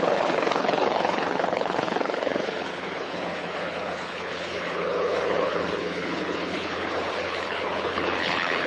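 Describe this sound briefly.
Military helicopter's rotor and turbine engine running loud and steady, with a low hum under dense noise.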